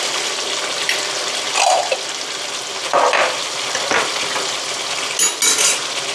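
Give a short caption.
Ground-beef and sausage tomato sauce sizzling steadily in a skillet.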